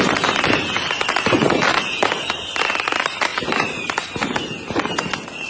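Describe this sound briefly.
Fireworks going off: a string of bangs and crackling.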